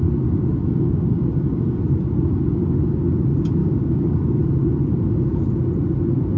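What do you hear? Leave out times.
Steady, even cabin rumble inside a Boeing 737 MAX 8 in flight: its CFM LEAP-1B engines and the airflow heard from a window seat.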